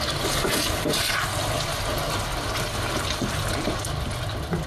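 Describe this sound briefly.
Chopped onion, pepper and garlic sizzling in oil in a stainless steel pan.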